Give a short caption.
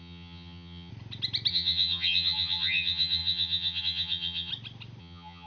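Wild birds calling.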